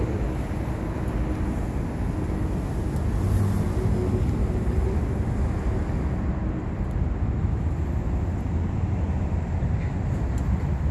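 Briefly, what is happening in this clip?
Steady low rumble of a vehicle engine running, even in level and pitch throughout.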